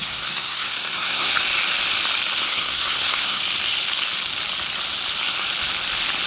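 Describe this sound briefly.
Crow meat frying in about a quarter inch of cooking oil in a lightweight pan: a steady sizzle with a few small pops.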